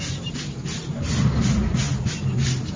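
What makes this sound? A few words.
broom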